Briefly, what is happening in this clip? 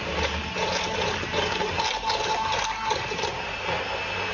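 Hand-held immersion blender running in a glass bowl, whisking curd and gram flour into a smooth, lump-free batter: a continuous wet churning over a faint motor whine.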